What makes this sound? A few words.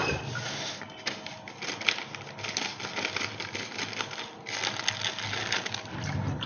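kitchen sink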